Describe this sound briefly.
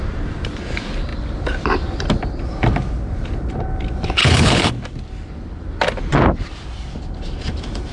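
Cordless drill with a socket attachment running in short bursts to undo wheel-arch liner screws.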